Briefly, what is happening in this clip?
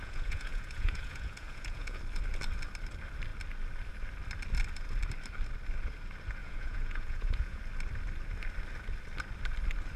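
Mountain bike rolling downhill on a loose gravel track: tyres crunching over stones, the bike rattling with scattered clicks and knocks, and wind rumbling on the bike-mounted camera's microphone.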